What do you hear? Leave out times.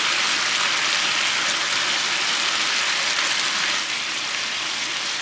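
Pork chops in a Tiger Sauce marinade and jalapeños sizzling on a Blackstone E-Series electric griddle at 365°F.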